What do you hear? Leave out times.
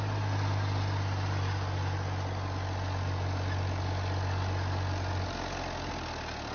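Massey Ferguson 3060 tractor's diesel engine running with a steady low note.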